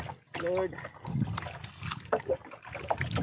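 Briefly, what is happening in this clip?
Wind gusting unevenly on the microphone and water sloshing against the hull of a small outrigger boat on choppy sea.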